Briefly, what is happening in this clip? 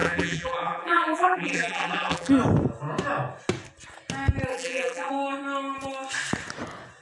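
Mostly voices talking.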